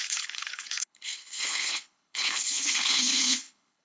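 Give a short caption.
An aerosol can of Giggle String (silly string) shaken hard.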